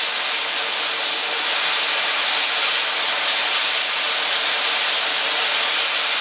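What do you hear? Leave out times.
Steam locomotive 3016 hissing loudly and steadily as steam blows from its open cylinder drain cocks.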